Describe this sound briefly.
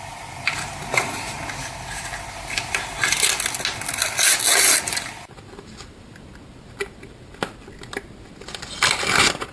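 Panini sticker packet being torn open and crinkled.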